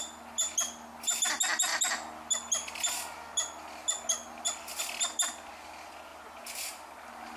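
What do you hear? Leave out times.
Titi monkeys (Callicebus donacophilus) giving chirrups: short, sharp, high bird-like chirps that come in quick runs with pauses between, over a steady background hiss.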